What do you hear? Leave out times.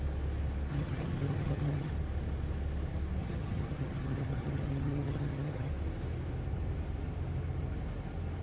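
Cabin sound of a 2007 MCI D4500CL diesel coach on the move: a steady low engine and road rumble.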